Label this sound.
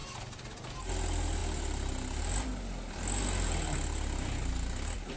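truck engine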